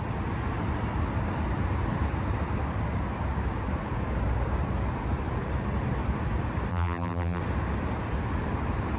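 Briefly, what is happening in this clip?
Street traffic: a steady wash of road noise from passing vehicles.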